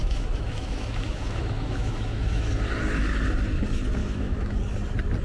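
Riding ambience on a bicycle: a steady low rumble of wind on the microphone and tyres rolling on the road. A brief hiss comes about halfway through, and a faint hum joins from then on.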